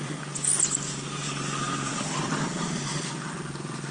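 An engine running steadily, a low even hum that holds one pitch.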